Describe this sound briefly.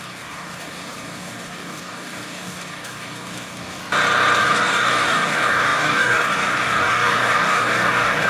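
A steady low mechanical hum.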